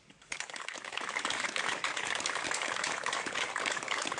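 A crowd of people applauding, breaking out about half a second in and holding steady.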